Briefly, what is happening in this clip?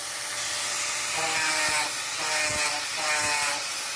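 Electric angle grinder running and grinding the rim of a wooden wheel.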